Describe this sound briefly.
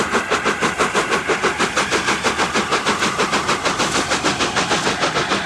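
LNER A4 Pacific steam locomotive 60009 Union of South Africa passing with its three-cylinder exhaust beating in a fast, steady rhythm.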